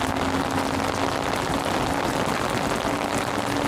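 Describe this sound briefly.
Steady rain falling on a wet paved street, with many close drops ticking.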